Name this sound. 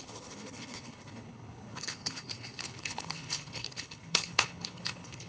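paper packet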